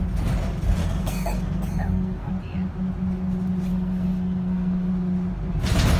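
Inside a moving bus: the engine runs with a steady drone, with small squeaks early on, and a loud hiss lasting about a second comes about five and a half seconds in.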